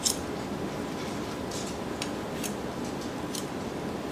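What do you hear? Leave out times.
Metal spoon and fork clicking and scraping against a plastic tub and a plate while scooping peanut butter: a scattering of short, light clicks at irregular intervals over quiet room tone.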